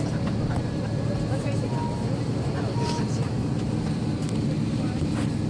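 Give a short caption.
Steady low drone of an airliner cabin, with faint voices murmuring over it and a few light clicks.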